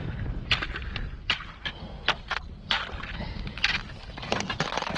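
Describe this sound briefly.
Metal-tipped ice chisel striking and cracking pond ice over and over, chopping open a frozen-over hole.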